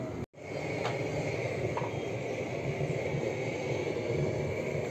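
Steady outdoor noise of wind rumbling on the microphone. It cuts out briefly about half a second in, and a couple of faint taps follow.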